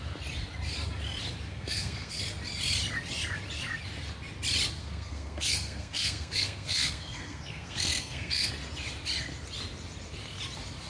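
Birds calling in a garden: many short, sharp chirps and squawks in quick runs, thickest about halfway through, over a low steady rumble.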